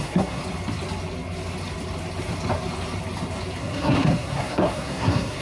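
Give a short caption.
Kitchen tap running into a sink while a pan is rinsed, with scattered knocks and clatters of the pan.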